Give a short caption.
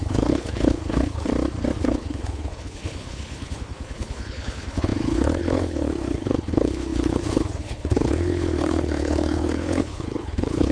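Off-road dirt bike engine running at low speed.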